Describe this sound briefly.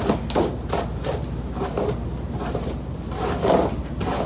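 Hairbrush strokes through long hair.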